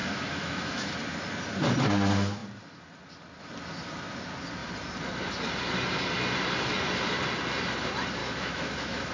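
PAZ-32054 bus under way, heard from inside the cabin: engine running with road and body noise. About two seconds in, a loud pitched sound rises and then holds for under a second. Then the noise drops suddenly and builds back up to a steady level.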